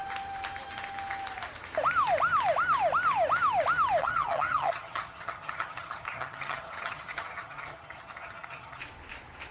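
Emergency vehicle siren: one steady tone for nearly two seconds, then a fast wail sweeping up and down about three times a second for three seconds, over a steady hiss of city background noise.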